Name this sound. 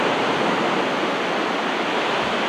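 ocean waves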